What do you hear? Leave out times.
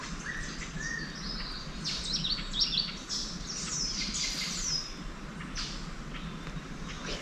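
Forest birds calling and singing: a steady stream of short, high chirps and trills, some sliding down in pitch, from several birds at once.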